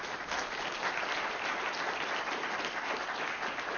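Audience applauding at the end of a talk: steady clapping from many hands that starts just before and fades slightly near the end.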